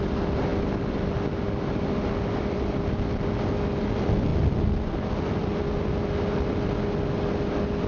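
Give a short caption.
Honda CBR sport motorcycle cruising at about 130 km/h. The engine holds a steady, unchanging drone under a rush of wind on the microphone.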